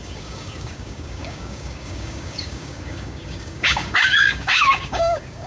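Flamingo calling: three loud honks in quick succession about three and a half seconds in, then a shorter, quieter one.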